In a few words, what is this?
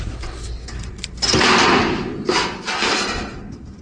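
handling noise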